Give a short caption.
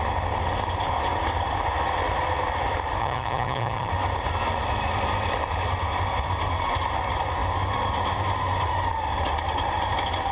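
Off-road race vehicle's engine running hard at speed, heard from inside the roll-caged cockpit as a loud, steady drone.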